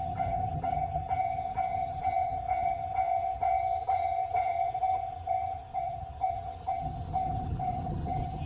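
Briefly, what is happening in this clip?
Japanese level-crossing warning bell ringing in a steady, rapid, evenly repeated ding, the signal that a train is approaching. Low rumbling swells and fades beneath it several times.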